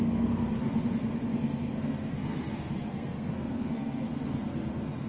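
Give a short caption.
Cummins ISL9 diesel engine and ZF Ecolife automatic driveline of a NABI 40-foot transit bus, heard from the back seat inside.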